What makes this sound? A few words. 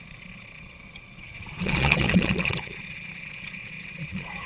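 water splashing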